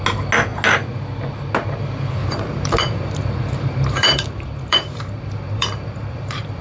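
Metal spoon clinking against a ceramic bowl while stirring soy sauce into raw minced beef: about ten irregular, sharp clinks, loudest about half a second in and again about four seconds in.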